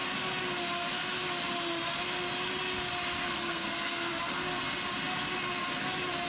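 Self-propelled Claas forage harvester picking up and chopping grass and blowing it into a trailer: a steady mechanical drone with a whine that wavers slightly in pitch.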